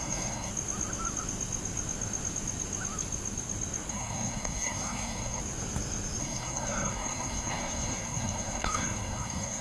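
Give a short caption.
Crickets trilling steadily in a high pitch.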